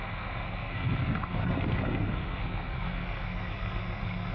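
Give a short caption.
Underwater recording with a steady low mechanical hum carried through the water. Several short rushes of scuba exhaust bubbles break in.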